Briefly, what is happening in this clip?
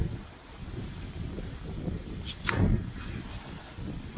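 Wind buffeting the microphone in uneven gusts. Steel hydraulic-cylinder parts are handled through it.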